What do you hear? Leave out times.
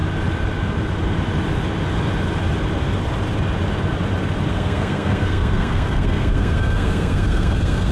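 Claas Lexion 8900 combine harvester running under load while harvesting barley.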